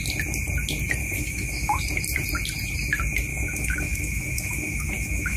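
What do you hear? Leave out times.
Water dripping and trickling into a blue plastic bucket already full of water.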